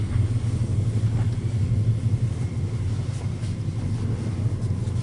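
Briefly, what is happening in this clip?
Interior of a Swiss Federal Railways passenger carriage: a steady low hum and rumble from the train, with a few faint clicks.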